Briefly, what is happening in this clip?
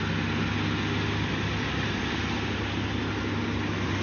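Heavy diesel engines of a tipping dump truck and a crawler bulldozer running.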